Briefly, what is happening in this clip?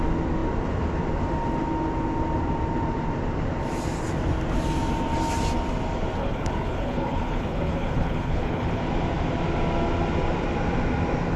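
Tobu 10030 series electric train running at speed, heard from inside the car near its under-floor line breaker: a loud, steady rumble from wheels and track with a few steady humming tones.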